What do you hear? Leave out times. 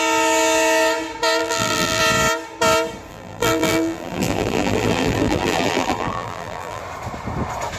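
WDM3A ALCO diesel locomotive's multi-tone horn.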